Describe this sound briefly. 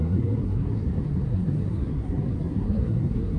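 Steady cabin noise of an airliner on final approach, flaps extended: a low rumble of engines and rushing air with a thin steady tone through it.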